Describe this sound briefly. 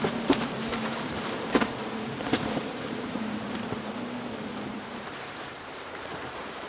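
Outboard-powered center-console fishing boats running fast.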